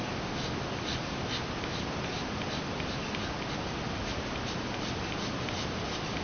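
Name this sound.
colored pencil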